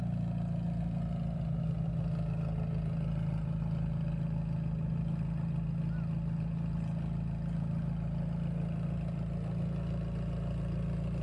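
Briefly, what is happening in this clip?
McLaren 720S twin-turbo V8 idling steadily through a Boden Stage 2 titanium full exhaust.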